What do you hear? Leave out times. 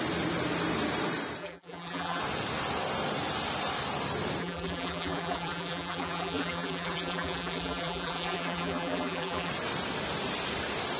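High-pressure washer jets spraying water against a semi-trailer's body.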